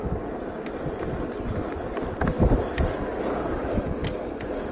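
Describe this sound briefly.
E-bike climbing a steep path: wind rushing on the microphone over the rumble of the tyres, with frequent small knocks from bumps and a faint steady hum.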